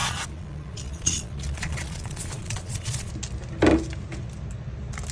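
Thin metal cutting dies clinking lightly as they are handled and lifted off card stock, with a rustle near the start and a single thud about three and a half seconds in. A steady low hum runs underneath.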